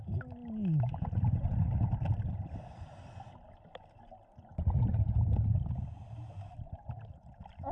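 Scuba diver breathing underwater through a regulator. A short hissing inhale comes about every three and a half seconds, alternating with longer, low bubbling exhales.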